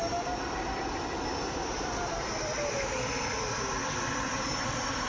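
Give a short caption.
Glider cockpit in flight: a steady rush of airflow noise, with the variometer's audio tone sliding slowly up and down in pitch as the glider meets lift and sink.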